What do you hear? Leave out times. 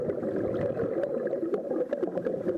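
Muffled, steady underwater drone picked up by a submerged camera, with a few faint steady tones above it.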